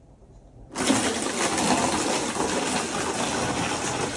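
Water being poured from a plastic measuring jug through a plastic funnel into a plastic gallon jug, a steady pour that starts about a second in.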